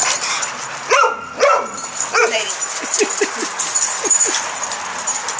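Dog barking in play: two loud barks about a second in, another a second later, then a run of short, higher yips.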